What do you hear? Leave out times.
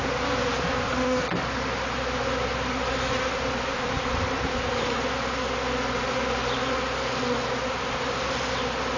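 Honeybees from a busy package-bee hive buzzing steadily in a dense hum.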